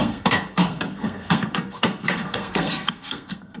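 A scissor jack being handled and fitted against a steel-tube kart chassis: a quick, irregular run of metal clicks and knocks.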